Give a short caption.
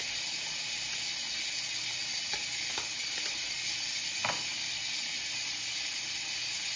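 Steady hiss with no change in level, broken by a few faint clicks.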